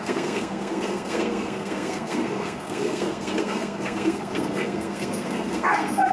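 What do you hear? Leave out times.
Cow being milked by hand, milk squirting into a steel pail in a steady run of streams.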